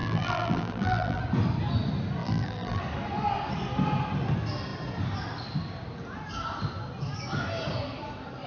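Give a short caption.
Basketball dribbling and thumping on a hardwood gym floor, with many voices calling and shouting in a large, echoing gym.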